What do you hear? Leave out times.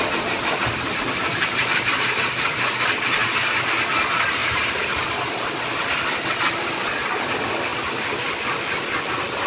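Forced-air dog dryer at a pet-wash station, blowing steadily through its wide hose onto a wet dog's coat.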